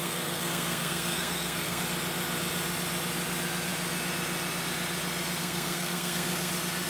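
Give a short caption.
Wood-Mizer LT35 portable band sawmill's engine running steadily at an even idle.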